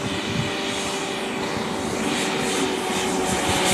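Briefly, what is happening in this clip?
Quarter-scale RC Piper Cub's electric outrunner motor and 20x6 propeller in flight: a steady humming whine whose pitch sags slightly as the plane passes.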